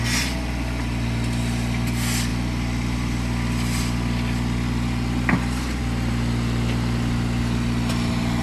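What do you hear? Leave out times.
Engines of small construction machines, a mini crawler dumper and a mini excavator, running steadily.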